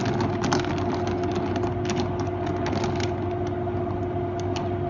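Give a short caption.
Induction cooktop running at full power with a steady hum while a pot of clams comes to a boil, the water bubbling.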